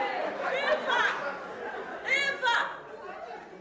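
Speech only: several actors' voices talking over one another, fading near the end.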